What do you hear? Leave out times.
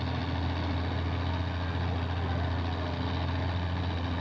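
Antique farm tractor engine idling steadily, a constant low hum with no revving.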